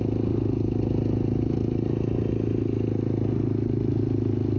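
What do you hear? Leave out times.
Off-road vehicle engine running steadily while under way.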